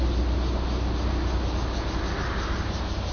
Walking in the park, Through the viaduct, Traffic sound, In the park, Cicadas
Daxi District, Taoyuan City, Taiwan, 25 July 2017, 05:30